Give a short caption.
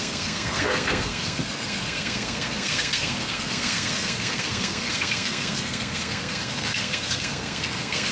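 Steady hissing noise with a faint low hum underneath, broken by a few short knocks.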